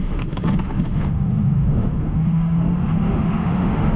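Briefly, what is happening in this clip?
Riding noise on an MS Energy X10 electric scooter: wind rushing over the microphone.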